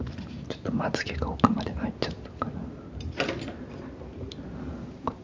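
A man whispering close to the microphone in short breathy phrases, with a few soft clicks in between.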